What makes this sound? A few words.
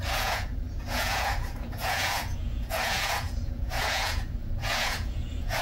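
dog brush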